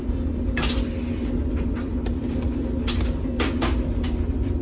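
Plastic rice paddle scooping cooked rice from a rice cooker's pot and serving it onto a plate: several short clicks and taps of the paddle against pot and plate over a steady low hum.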